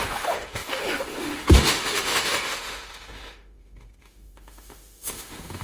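A long rubber balloon handled over a glass bowl: dense rustling and rubbing noise, with one sharp thump about one and a half seconds in. After a short lull, a click and then a softer, steady rubbing noise near the end.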